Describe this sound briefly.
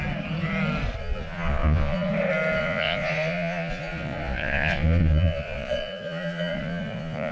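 A flock of sheep and goats bleating, many calls overlapping continuously.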